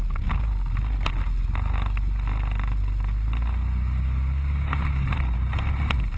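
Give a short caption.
ATV engine running at low speed as it crawls over a rough trail, with frequent short knocks and rattles from the vehicle jolting over bumps.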